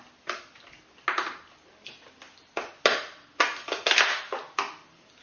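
Shell of a giant lobster claw cracking and snapping as it is broken open by hand: a string of about a dozen sharp cracks, few at first and coming quickly one after another in the second half.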